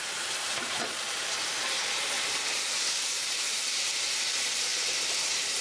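Onion and tomato masala frying in oil in a non-stick kadhai, a steady sizzle with bubbling that grows slightly louder.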